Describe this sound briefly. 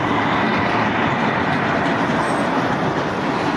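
Train hauled by an Indian Railways conventional electric locomotive passing close at speed.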